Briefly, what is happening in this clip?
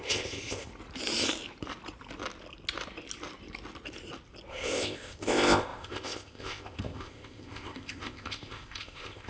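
Several people slurping jjajangmyeon and jjamppong noodles and chewing, in irregular bursts.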